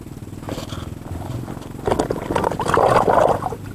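Close handling noise as the angler deals with the fish and his gear: a second and a half of loud, irregular rustling and crackling near the microphone, about two seconds in, over a steady low hum.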